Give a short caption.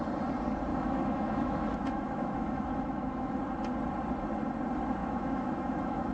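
Steady cabin drone of a Boeing 767 in flight, heard inside the cabin: jet engine and airflow noise with faint steady engine tones running through it.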